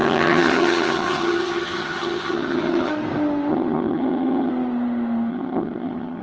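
Porsche 991 GT3 flat-six at high revs through a Fi catless downpipe and valvetronic exhaust, very loud as the car passes close, then pulling away. The pitch drops suddenly about two seconds in as it shifts up, then sinks gradually as the car fades into the distance.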